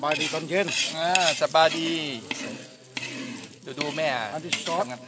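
A metal ladle stirring and scraping egg frying in a wok, with sizzling.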